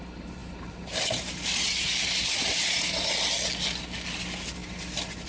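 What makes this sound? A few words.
paper rustling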